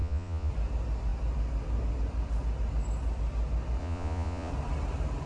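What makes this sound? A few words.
bus engine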